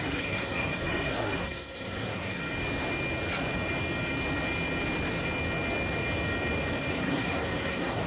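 Freight train of autorack cars rolling past a grade crossing: steady wheel-and-rail noise and car clatter, with a steady high-pitched ringing tone over it and a brief lull about one and a half seconds in.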